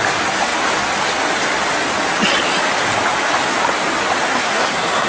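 A brief silent gap, then the steady rushing of flowing water, with a few faint ticks.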